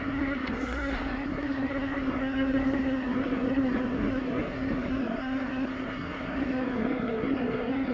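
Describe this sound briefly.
Bicycle riding along an asphalt road at an even speed: a steady hum of constant pitch, with wind buffeting the microphone.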